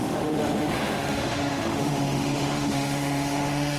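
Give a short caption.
Speedway motorcycles racing on an ice track, their single-cylinder engines running hard.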